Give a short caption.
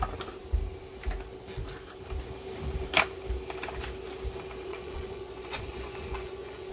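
Scattered clicks, taps and knocks as the plastic UV lamp socket and fixture are handled against the sheet-metal duct.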